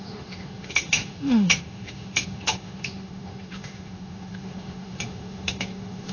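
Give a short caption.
Eating at a table: scattered sharp clicks and clinks of a fork and shells against a bowl and plate, with chewing in between.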